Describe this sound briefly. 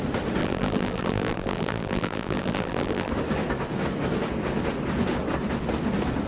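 Railway carriage running along the line, wheels clicking over rail joints with a steady rumble.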